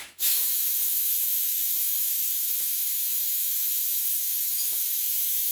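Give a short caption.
Handheld angle grinder grinding down welds on a wood stove's metal body: a loud, steady rasp with the motor's whine.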